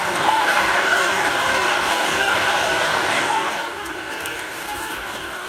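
Traxxas TRX-4 Ford Bronco RC crawler's electric motor and geared drivetrain whining as it drives. The whine rises in pitch about half a second in and falls off to a lower, quieter whine around three and a half seconds in.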